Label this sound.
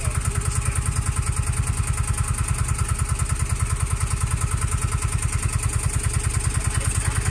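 boat engine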